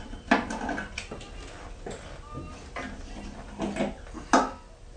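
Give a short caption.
Scattered clinks, clicks and knocks of hands handling metal parts of a small two-stroke generator.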